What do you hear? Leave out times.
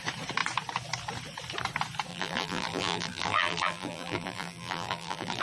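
Chickens and roosters pecking feed out of a bamboo trough: rapid, irregular clicks of beaks striking the bamboo.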